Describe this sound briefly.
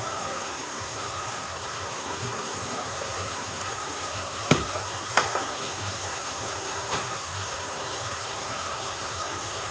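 Kofta curry simmering in a frying pan as its gravy cooks down: a steady bubbling hiss with a few sharp pops.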